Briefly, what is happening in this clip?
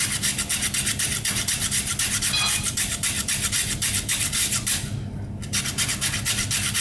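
Carrot being grated on a handheld metal flat grater: quick, rhythmic rasping strokes in runs with brief pauses between them.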